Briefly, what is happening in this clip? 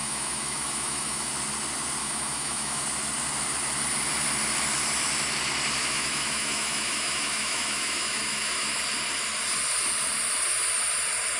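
Trailer-mounted air compressor running with a tractor hitched to it: a steady engine drone under a loud hiss.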